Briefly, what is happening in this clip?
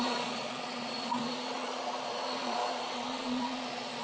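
Skil 14-amp router with a 2-inch flattening bit running at a steady pitch as it is pushed across a board on a router sled, surfacing the wood. A few short louder bites come where the bit catches high spots.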